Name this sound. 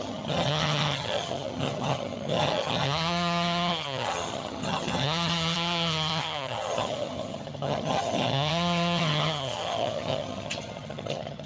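chainsaw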